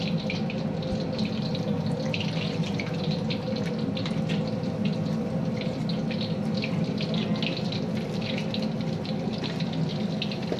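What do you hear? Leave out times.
Chicken burger patties frying in hot oil in a wok, a steady sizzle with dense fine crackling, over a steady low hum.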